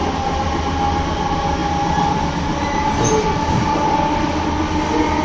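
Electric passenger train running at speed, heard from inside the carriage: a steady rumble of wheels on the track with a thin, steady whine over it.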